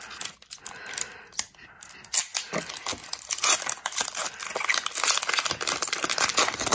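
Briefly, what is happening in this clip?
Foil wrapper of a 2019-20 SP Authentic hockey card pack being torn open and crinkled in the hands as the cards are pulled out, with irregular sharp crackles and rustling.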